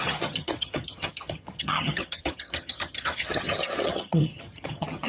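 Eating sounds: slurping porridge from a small glass bowl and chewing crunchy cucumber strips, a run of quick wet clicks and crunches.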